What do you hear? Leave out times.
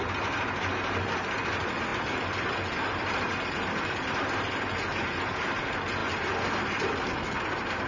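Ship's anchor windlass as the anchor chain pays out: a loud, steady mechanical clatter with a low hum underneath, holding level throughout.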